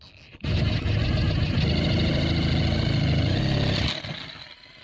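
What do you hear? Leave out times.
DeWalt 20V cordless drill with a spade bit boring down through an RV roof membrane, to meet a pilot hole drilled up from below.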